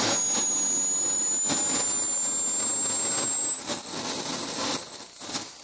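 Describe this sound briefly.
Small jet turbine engine running, a loud steady rush with a high whine.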